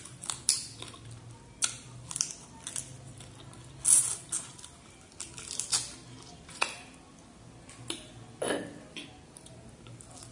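Close-up eating sounds of rice and curry eaten by hand: wet lip smacks and chewing in short, irregular, crackly clicks.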